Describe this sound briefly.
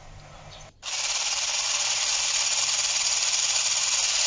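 Electric hand blender with a balloon whisk attachment running steadily, whipping egg whites in a plastic jug.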